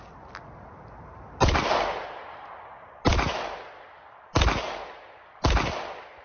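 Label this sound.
pistol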